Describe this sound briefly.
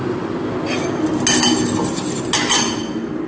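Kitchenware clinking.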